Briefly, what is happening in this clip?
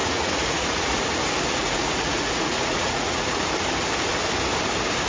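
A waterfall's falling water, a steady rush of noise.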